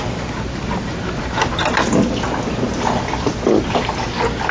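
Upper radiator hose being worked off its neck by hand, with a few scattered clicks and knocks of the hose, spring clamp and surrounding plastic parts being handled, a cluster of them a little under two seconds in.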